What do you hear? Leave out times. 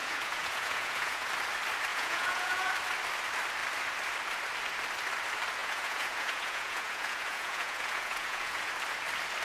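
Large concert-hall audience applauding, a steady, even clapping that holds its level throughout.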